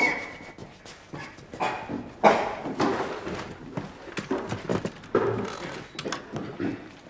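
Irregular footsteps, knocks and scrapes as a man walks off and pulls out a wooden café chair to sit down in it.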